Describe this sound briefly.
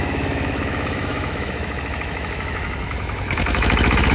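Escort 325 tractor's diesel engine running as the tractor drives.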